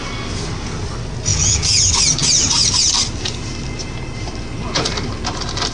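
Electric motor of a Traxxas Slash 4x4 RC truck whining as the throttle is blipped, the pitch sliding up and down for about two seconds from about one and a half seconds in. A few light clicks near the end.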